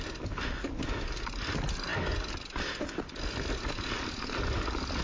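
Mountain bike descending rough trail: the frame and chain rattle and knock over roots and rocks while the rear freehub ticks as the bike coasts.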